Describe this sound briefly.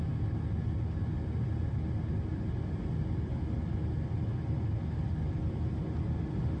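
Cabin noise of a McDonnell Douglas MD-90 at takeoff: the steady roar of its rear-mounted IAE V2500 turbofans at takeoff power over the rumble of the wheels on the runway.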